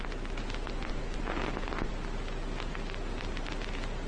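Vinyl record surface noise from a record player's stylus: a steady hiss with scattered small clicks and crackles, and two louder pops about two seconds in.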